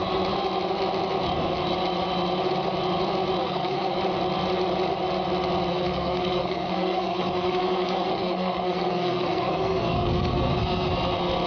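DJI Phantom quadcopter's motors and propellers running steadily, heard close from its onboard camera as several steady whining tones that waver slightly in pitch. A low rumble joins about nine seconds in.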